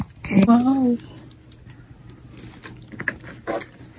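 Light clicks and taps of small plastic miniature food pieces being handled on a table, with a short hummed voice sound about half a second in.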